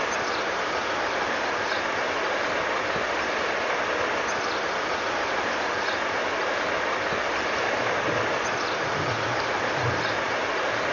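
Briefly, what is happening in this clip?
Water rushing through a river weir gate.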